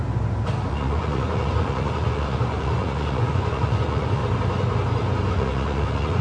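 Classic Cadillac V8 engines idling together with a steady low rumble, echoing off concrete. A steady hiss comes in about half a second in and stays.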